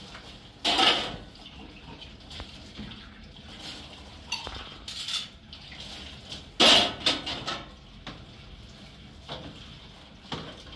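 Dishes and cutlery clattering as they are handled at a kitchen sink and set into a dish rack, with two loud clanks, about a second in and again about six and a half seconds in, and a few lighter knocks between.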